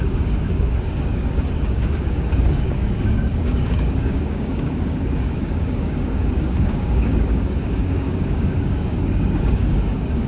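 Steady low rumble of a bus's engine and tyres heard from inside the passenger cabin while it drives along.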